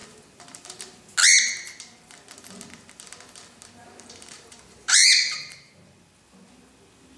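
Cockatiel giving two harsh, angry calls about four seconds apart, each about half a second long, with light clicks and taps in between.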